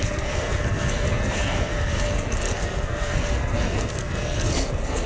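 Wind buffeting the microphone of a camera on a moving bicycle: a steady, loud low rumble.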